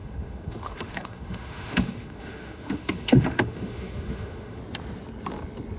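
Scattered knocks and clicks of gear and hands against a plastic fishing kayak, over a steady low background noise; the loudest knocks come about three seconds in.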